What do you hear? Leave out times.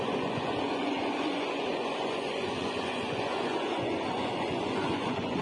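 A freight train of open coal wagons rolling past at speed, the steel wheels on the rails making a loud, steady rumble.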